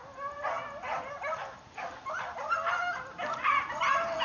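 Several beagles baying together in overlapping, drawn-out howls: a pack giving tongue while running a rabbit's track. The baying grows louder and denser toward the end.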